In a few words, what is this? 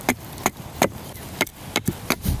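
axe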